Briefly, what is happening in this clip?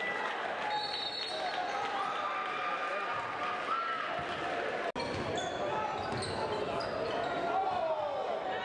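Basketball game in a gym: a basketball bouncing on the hardwood court and short high sneaker squeaks over steady crowd chatter echoing in the hall.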